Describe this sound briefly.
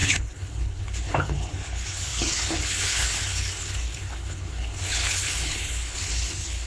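Thin patishapta batter sizzling in a hot nonstick frying pan while a ladle spreads it into a round crepe, the ladle scraping softly over the batter.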